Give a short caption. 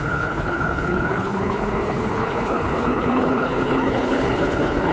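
New York City subway train pulling out.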